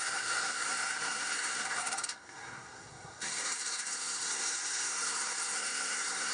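A gouge cutting a spinning oak table-leg blank on a Record Power wood lathe: a steady shaving noise of wood being cut away. About a third of the way in the cut breaks off for about a second, then resumes.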